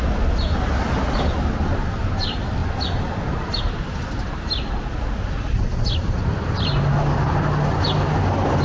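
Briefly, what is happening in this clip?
Main-street ambience: a steady low traffic rumble that swells as cars pass.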